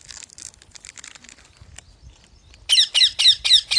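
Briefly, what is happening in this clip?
A parakeet calling: two runs of rapid, shrill repeated screeches, about six in quick succession each, and a single falling call before the first run.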